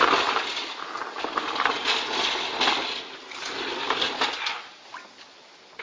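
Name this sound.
vacuum tank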